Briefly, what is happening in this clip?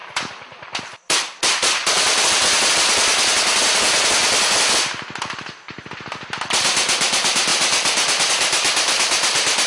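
Loud automatic-weapon fire in rapid bursts.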